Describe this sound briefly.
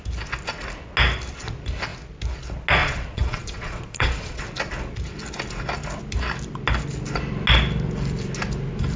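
Stone pestle grinding paste in a stone mortar: irregular scraping and knocking of stone on stone.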